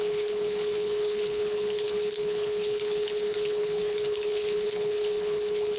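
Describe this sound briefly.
A steady mid-pitched pure sine tone held without change, over a faint hiss with scattered tiny ticks.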